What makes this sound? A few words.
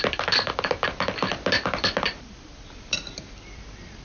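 handling noise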